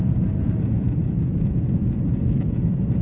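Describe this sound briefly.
Cabin noise of a Boeing 737-800 climbing after takeoff, heard at a window seat over the wing: a steady, loud CFM56-7B engine and airflow rumble. A faint high whine comes in a few times and drops in pitch.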